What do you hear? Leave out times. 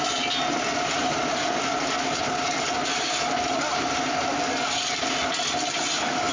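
XGJ850 vertical-die centrifugal pellet mill running steadily while pressing bamboo sawdust into pellets: a constant loud mechanical din with a steady whine.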